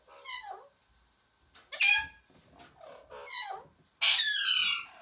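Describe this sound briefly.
Alexandrine parakeet mimicking a cat's meow several times, a string of short cat-like calls.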